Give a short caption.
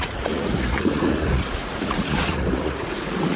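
Sea kayak paddling through choppy water: paddle blades splashing and water sloshing along the hull in irregular bursts, over wind buffeting the microphone.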